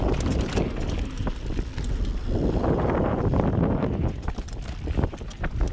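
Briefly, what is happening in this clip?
Wind rushing over the camera microphone over the rumble of a Mondraker Foxy R mountain bike's tyres on a dry dirt trail at speed, with frequent clicks and knocks as the bike rattles over bumps.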